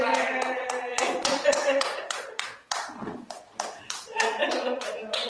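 Hands clapping in quick, uneven claps, several a second, with excited exclaiming voices over them near the start and again near the end.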